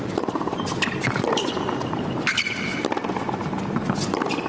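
Tennis rally on a hard court: sharp pops of racket strikes and ball bounces every half second to a second, with short high shoe squeaks, over a low crowd hum.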